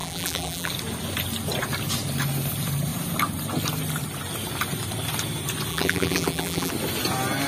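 A herd of wild pigs feeding: low grunting throughout, with many short clicks of chewing and rooting in the feed. A brief wavering, higher-pitched call comes near the end.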